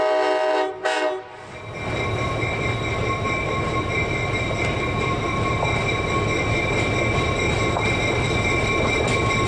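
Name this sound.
diesel train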